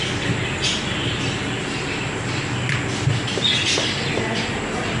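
Wooden rolling pin rolling out paratha dough on a wooden board, giving a few soft low knocks, along with several short high chirps that dip in pitch.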